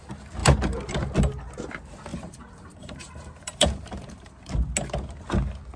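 A handful of short separate knocks and thumps over low handling rumble, as a wooden door is handled. The sharpest knock comes about three and a half seconds in.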